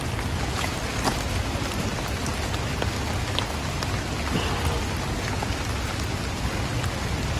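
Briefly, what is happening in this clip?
Steady light rain falling on the woodland, with a few sharp taps.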